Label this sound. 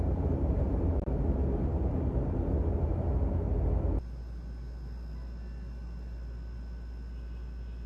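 airplane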